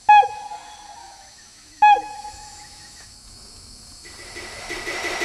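Two short, downward-slurring calls from a rainforest bird, about two seconds apart, over a faint steady hiss of forest insects that swells louder in the last second or so.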